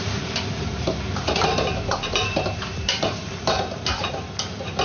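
Sweet-and-sour chicken and pineapple sizzling in a wok as it is tossed and stirred with a metal ladle, the ladle clanking against the wok many times over a steady sizzle.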